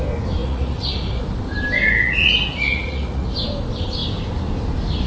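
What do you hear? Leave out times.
Birds chirping outdoors.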